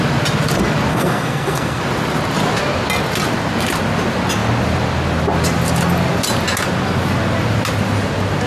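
A butcher's knife and cleaver clicking and tapping against pork rib bones and a stainless steel table while cutting up ribs: about a dozen irregular sharp clicks, the loudest near the end, over a steady low hum.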